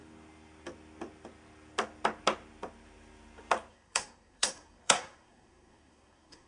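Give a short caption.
Hand hammer driving nails into a wooden cripple stud in a wall frame: about fourteen sharp strikes of varying force in uneven groups, as nails are set and driven home.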